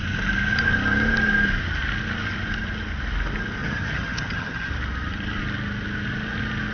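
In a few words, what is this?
ATV engine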